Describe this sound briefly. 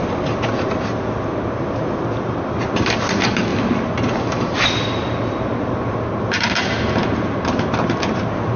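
Scattered clicks, taps and rattles of metal and plastic parts of an Acura RSX door latch and lock actuator assembly, with its linkage rods and plastic clips, being handled and fitted into the door shell. The clicks come in several short clusters.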